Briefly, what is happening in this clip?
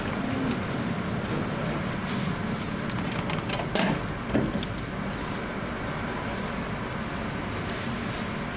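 Wooden paddles knocking and scraping in a large steel bowl as fried chicken is tossed in sticky sauce.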